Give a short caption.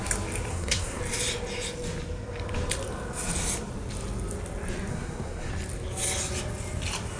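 Fingers scraping and picking food off a stainless steel plate, mixed with close-up chewing and small mouth sounds, in a string of irregular clicks and crackles.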